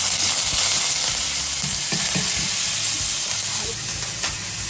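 Tempering sizzling in hot oil in a pan: mustard seeds, cumin, dals and curry leaves frying with a steady hiss and occasional pops.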